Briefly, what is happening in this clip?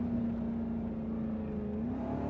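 Four-wheel-drive engine running hard on a sandy off-road track, its revs rising and falling with the throttle.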